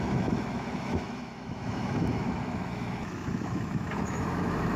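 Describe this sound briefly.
Diesel engine of a JCB 3DX backhoe loader working under load as it pushes and spreads loose soil with its front bucket, its note rising and falling with the throttle.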